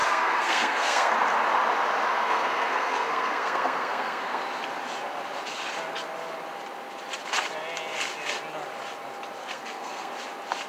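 A tarp and tent floor rustling and crinkling as they are pressed and smoothed down by hand to work out air bubbles from the contact-cemented layer. A rushing noise swells early and slowly fades, and scattered crinkles and taps follow in the second half.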